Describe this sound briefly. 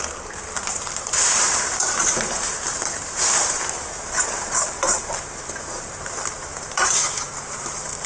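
Egg omelette frying in a metal wok, sizzling steadily, while a metal spatula scrapes and knocks against the pan in irregular strokes as it turns and breaks up the egg.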